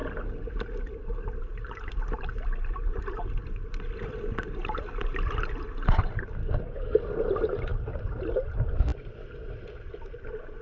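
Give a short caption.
Muffled underwater sound picked up by a camera in a waterproof housing while snorkeling: steady water rush and gurgling with scattered faint clicks.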